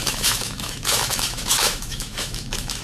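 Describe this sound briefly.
Hockey trading cards and their packaging handled by hand: three bursts of crinkling and rustling, with light clicks of cards between them.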